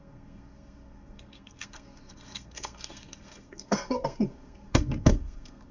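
Clinks and small knocks of a glass cup and liquor bottle being handled. About three and a half seconds in comes a man's throaty gasping, then a heavy cough-like burst, the loudest sound, as the strong shot goes down.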